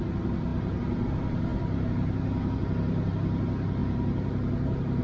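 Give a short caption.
Kenworth W900 semi truck's diesel engine running steadily at cruise with road rumble, heard from inside the cab while driving through a road tunnel.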